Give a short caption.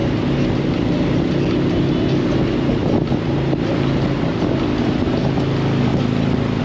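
Harley-Davidson V-twin motorcycle running steadily at cruising speed, with heavy wind noise on the microphone.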